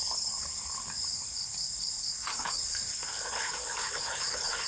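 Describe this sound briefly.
A steady, high-pitched chorus of insects.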